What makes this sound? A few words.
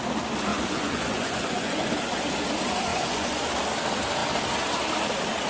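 water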